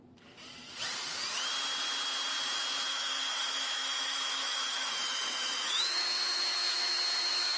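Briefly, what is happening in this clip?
A few light clicks.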